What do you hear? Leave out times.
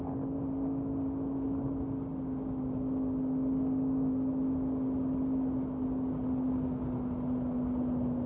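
Ford Mustang Mach 1's 5.0-litre V8 heard from inside the cabin on track.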